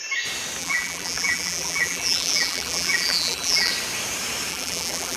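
Steady rush of a waterfall fading in. Over it a short high chirp repeats about twice a second for a few seconds, with a few higher falling calls.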